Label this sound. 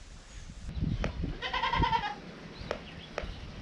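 goat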